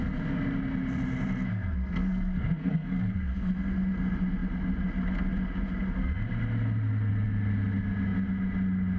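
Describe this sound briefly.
Motorcycle engine running at freeway cruising speed, a steady drone whose pitch dips and climbs back several times as the throttle is eased and reopened, under a constant rush of road and wind noise.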